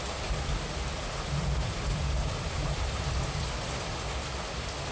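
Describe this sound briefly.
Moderate rain falling steadily, heard as an even hiss of drops.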